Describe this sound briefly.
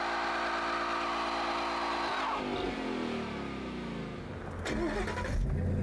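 Ford Mustang GT's 5.0-litre V8 exhaust.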